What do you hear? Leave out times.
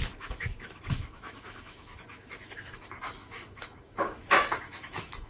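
Two dogs play-wrestling: breathing, mouthing and scuffling against each other, with a few sudden thumps.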